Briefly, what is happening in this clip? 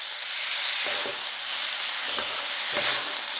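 Thinly sliced beef and garlic sizzling on a hot flat griddle.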